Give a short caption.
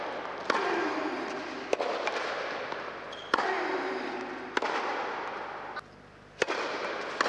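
A tennis ball being hit back and forth with rackets in rallies.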